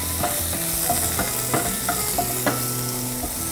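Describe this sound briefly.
Scallion segments sizzling in hot oil in a nonstick frying pan as a wooden spatula stirs and scrapes them, with a few sharper knocks of the spatula against the pan. The scallions are being stir-fried until fragrant.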